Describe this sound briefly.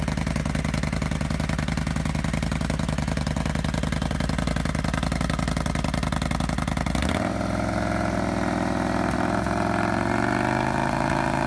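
Victory Octane's liquid-cooled V-twin idling steadily.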